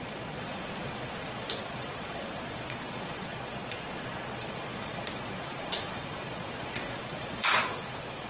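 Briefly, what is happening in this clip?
Light, scattered metallic ticks and clicks of a thin piston ring being worked by hand and with a pick into its groove on a piston.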